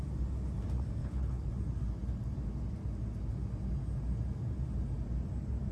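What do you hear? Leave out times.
Airliner cabin noise during landing.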